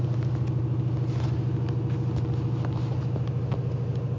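A steady low hum, with faint papery ticks and rustles as a Panini sticker is peeled from its backing by hand.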